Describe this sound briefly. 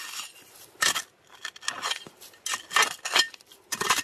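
Irregular clinks and knocks of metal camp cookware and utensils being handled, in quick clusters with short pauses between them.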